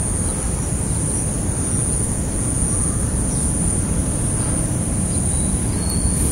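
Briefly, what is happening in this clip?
Steady high-pitched chorus of insects, with a low rumble underneath.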